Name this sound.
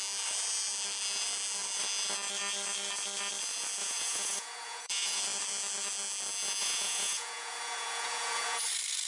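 TIG welder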